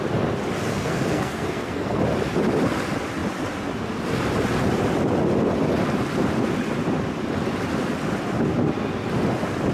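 Wind-driven lake waves splashing and washing over the edge of a flooded road, with wind buffeting the microphone. The sound swells and falls steadily.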